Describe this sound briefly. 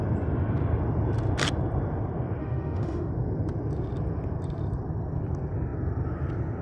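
Boeing 767-300F freighter's twin turbofan engines at climb power: a broad rumble that slowly fades as the jet climbs away.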